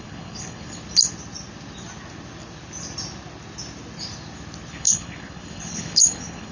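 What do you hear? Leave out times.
Cabai gunung (blood-breasted flowerpecker) giving thin, sharp, high chip notes.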